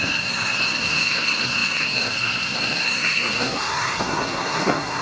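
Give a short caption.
Belgian Air Force F-16's Pratt & Whitney F100 turbofan running at taxi power: a steady high whine over a rushing jet noise.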